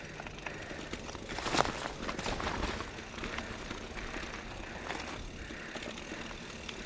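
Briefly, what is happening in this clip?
Scott Spark 950 full-suspension mountain bike on Maxxis Dissector tyres riding over rocky dirt singletrack: steady tyre and trail noise with frequent rattles, clicks and knocks from the bike.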